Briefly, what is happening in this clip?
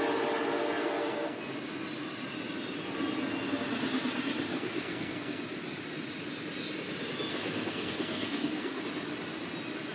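Union Pacific SD70AH diesel locomotive's air horn sounding a series of long blasts with a couple of short ones, getting louder as the train approaches.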